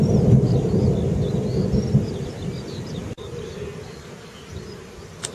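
Rolling thunder rumbling low and dying away over a few seconds, with faint high chirps above it.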